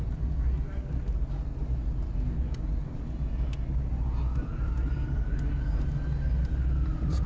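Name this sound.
car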